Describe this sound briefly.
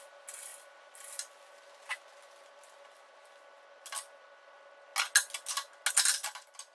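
Steel bolts, nuts and black steel seat-frame tubes clinking and clattering as they are handled, in clusters of sharp metallic clinks with quieter ones between. A faint steady hum runs underneath.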